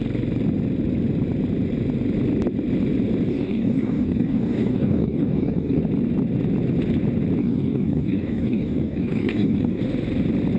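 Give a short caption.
Steady low rumble of a vehicle riding over a rough dirt track, heard from on board, with rattling from the bumps.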